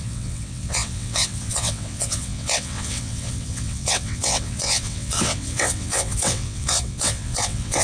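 Metal spoon clinking and scraping against a steel wok while baby lobsters are stir-fried. The sharp clinks start about half a second in and come quicker in the second half, over a low steady rumble.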